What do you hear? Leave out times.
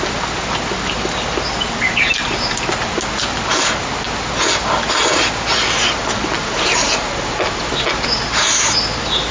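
A person eating soupy spicy hot pot from a bowl with chopsticks: a run of short, irregular slurps and mouth smacks as food is shovelled in and chewed.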